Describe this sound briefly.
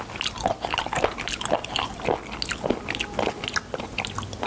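Close-miked chewing and biting of raw spoon worm (gaebul): wet, crunchy smacks and squelches in an irregular run.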